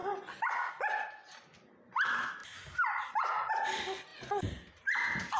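A dog barking repeatedly at a cat, about ten short high barks with a brief pause about one and a half seconds in.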